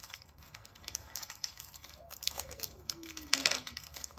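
Light rustling and small clicks of hands handling the small mounting screws for the device, with a louder rustle about three and a half seconds in. A faint whine falls steadily in pitch over about two seconds near the middle.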